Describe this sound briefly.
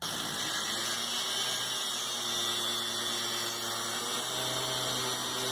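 Angle grinder in a cut-off stand cutting through steel tube with an abrasive disc.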